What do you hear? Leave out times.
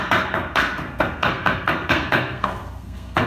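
Cleaver chopping raw pork into mince on a wooden chopping board.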